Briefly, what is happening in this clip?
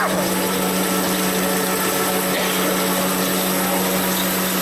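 CDMP2012A CNC plate drilling machine drilling a hole in a metal plate under coolant: a steady machine hum under constant cutting noise.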